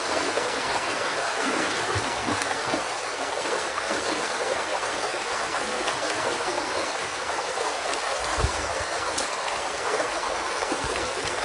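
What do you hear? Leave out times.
Stream water rushing steadily through an opened beaver dam.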